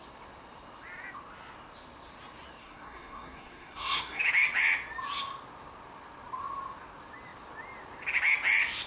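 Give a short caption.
Grey treepie calling loudly.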